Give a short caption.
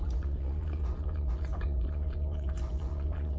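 Mouth sounds of eating chicken and rice: chewing, with a metal spoon clicking and scraping on a ceramic plate.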